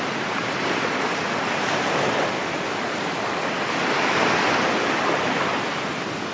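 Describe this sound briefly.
Ocean surf.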